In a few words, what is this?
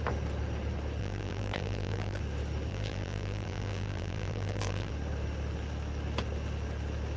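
hum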